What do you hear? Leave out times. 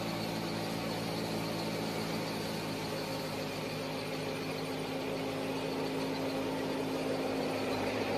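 Small motor of a miniature tractor-and-thresher model running steadily with a whine.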